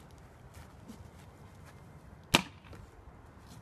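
A single sharp snap, like a hit or shot, about two and a half seconds in, over a faint steady background.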